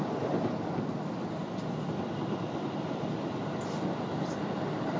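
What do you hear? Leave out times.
Electric train running along the line, heard from inside the driver's cab: a steady rumble of wheels and running gear, with occasional sharp clicks.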